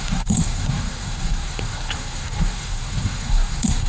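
Two faint computer mouse clicks, one about half a second in and one near the end, over quiet room tone.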